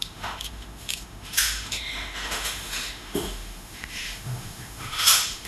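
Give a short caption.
Pencil scratching on paper in short scribbling strokes as part of a drawing is coloured in, with scattered clicks and knocks of things handled on a desk.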